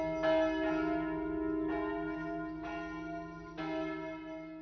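Church bells ringing, struck four times about a second apart, each stroke ringing on into the next and dying away near the end.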